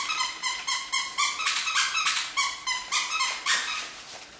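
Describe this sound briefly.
Young toy goldendoodle puppies yipping and squealing, high-pitched and over and over in quick runs, with a few short pauses.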